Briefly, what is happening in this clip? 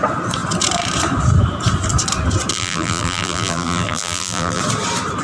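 Paper rustling and crinkling as fingers press and shift on a notebook page, in a few short scattered bursts over a faint steady high hum.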